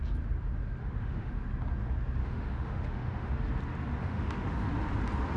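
A car driving along the street toward the listener, its engine and tyre noise slowly growing louder, over a low rumble of wind on the microphone.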